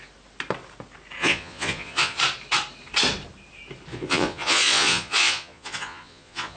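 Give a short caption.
Cordless impact driver run in many short bursts, backing out the bolts that hold the cast adapter plate on a triplex pressure-washer pump.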